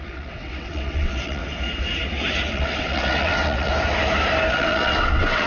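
Diesel freight locomotives running as a train approaches, a heavy low rumble with a steady high whine above it, slowly getting louder.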